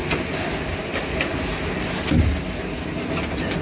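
Steady low hum inside a passenger elevator car, with a single loud thump a little past halfway through.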